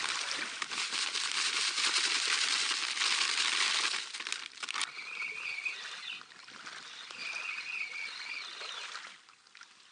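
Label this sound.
groundbait pouring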